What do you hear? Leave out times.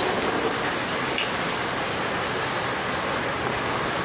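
Chorus of insects shrilling steadily at a high pitch, swelling and easing in strength a few times.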